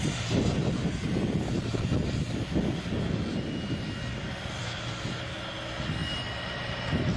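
Steady drone of a heavy engine running at an even speed, with a faint steady high whine over it.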